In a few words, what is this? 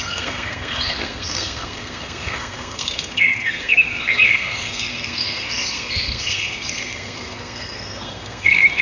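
bird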